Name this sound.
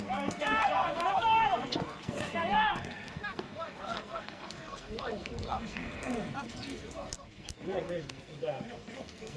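football players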